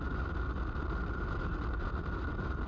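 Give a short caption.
Steady travelling noise from a vehicle cruising at road speed: heavy wind rumble on the microphone over a constant engine and road drone, with a thin steady whine. Nothing changes.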